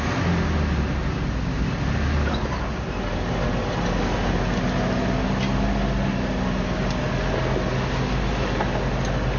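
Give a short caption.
Off-road 4x4 truck engines running and revving unevenly as the trucks crawl over rough trail terrain, the low engine note rising and falling throughout.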